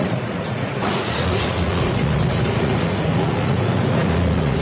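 Felt-tip sketch pen scratching on paper as a couple of words are written out by hand.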